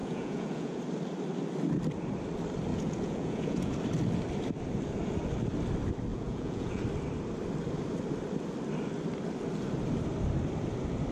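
Shallow river water rushing steadily around a wader's legs. From about two seconds in, a low rumble of wind buffets the microphone.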